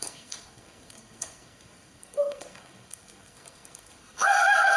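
Soft wet squelches of homemade slime being squeezed and kneaded by hand. About four seconds in, a loud high-pitched cry, held about a second and dropping in pitch at the end, is the loudest sound.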